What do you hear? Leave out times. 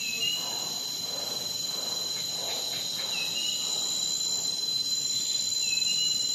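Steady high insect chirring, like crickets.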